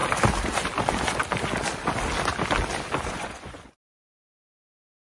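A hiker's footsteps on a wet forest trail, an irregular run of soft steps over light background noise, fading out and cutting to silence about three and a half seconds in.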